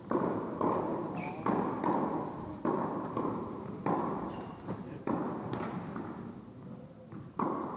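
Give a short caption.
Tennis balls struck back and forth with rackets in a quick rally, about a dozen sharp pocks, each echoing around an indoor tennis hall.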